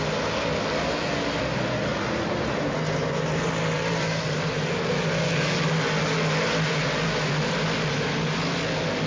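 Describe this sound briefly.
A field of dirt modified race cars running their V8 engines around a dirt oval. The engine note is loud and continuous and wavers up and down as the cars pass.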